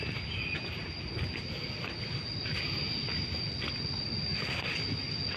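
Footsteps walking over soil and grass, with scattered light taps and two sharper clicks about two and five seconds in, over a steady high-pitched whine.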